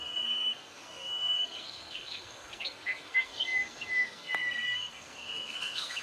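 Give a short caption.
Little grassbird (Poodytes gramineus) singing: high, clear whistled notes repeated over and over, mixed with chirps.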